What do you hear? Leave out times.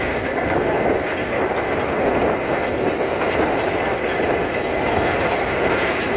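Passenger train running at speed, heard from an open carriage window: the steady noise of the coaches and their wheels on the track.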